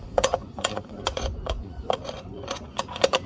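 Irregular metallic clicks and clinks from hand work on a Suzuki RM85 engine: tools and parts knocking against the engine as it is worked on.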